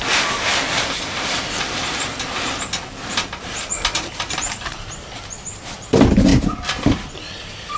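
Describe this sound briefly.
Cardboard box and packing material rustling, scraping and knocking as a computer tower is pulled out of its box.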